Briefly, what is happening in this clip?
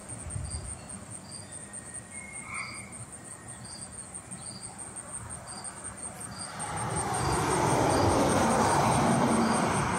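Insects chirping.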